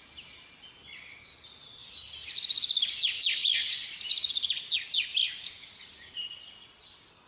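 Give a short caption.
A small songbird singing.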